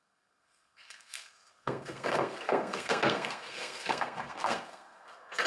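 Handling sounds: crumpled newspaper rustling and crinkling as a glazed ceramic bowl is set down on it, and a clear plastic tool box being opened with small clicks and clatters of the tools inside. They start about half a second in and come in irregular bursts, with a sharp clack just before the end.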